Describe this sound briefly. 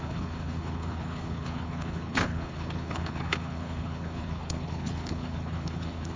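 Ignition coils being pushed onto the spark plugs of a Toyota Yaris and their connectors clipped on: a few short sharp clicks.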